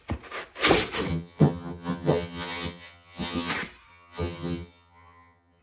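Packaging being handled: a string of irregular rustling and scraping noises that stops about four and a half seconds in.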